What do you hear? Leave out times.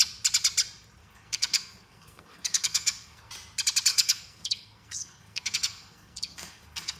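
Eurasian tree sparrow chirping in fast, rattling rolls, bout after bout with short gaps between them. This is the rolling 'fighting' call of a tree sparrow.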